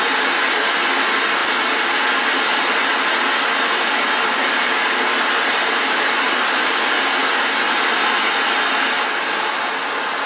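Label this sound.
door knock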